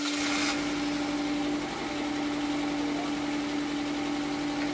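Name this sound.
van engine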